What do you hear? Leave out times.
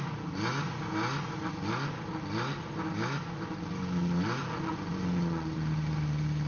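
1975 Honda CB750's air-cooled inline-four engine idling steadily through its four black exhaust pipes.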